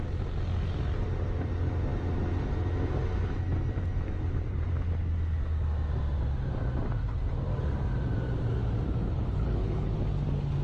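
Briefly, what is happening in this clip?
Motorcycle engine running under way, heard from on the bike, its pitch rising and falling with the throttle through the bends, with wind noise on the microphone.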